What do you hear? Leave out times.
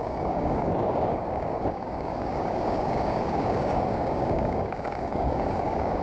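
Wind rushing over the microphone during a parachute descent under canopy: a loud, steady noise.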